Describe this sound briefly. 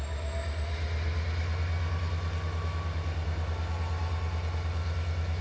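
Diesel locomotive hauling a passenger train, its engine running in a steady low drone as it approaches and draws level.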